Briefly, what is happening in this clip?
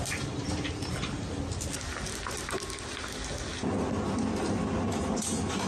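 Chopsticks clicking against a steel bowl as batter is beaten.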